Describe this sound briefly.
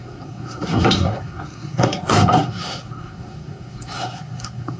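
A few handling knocks and scrapes as tools and the open TV's backlight panel are moved about.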